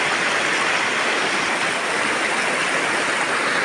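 Shallow mountain stream rushing over rocks in rapids, a steady, even rush of water.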